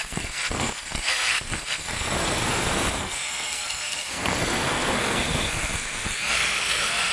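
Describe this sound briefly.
Electric angle grinder cutting and grinding a steel motorcycle brake disc, running in long stretches.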